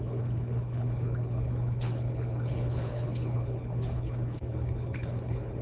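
Soft rustles and light clicks of kale and shredded cheese being handled on a plate, with one sharp click of the plate or cutlery about five seconds in, over a steady low hum.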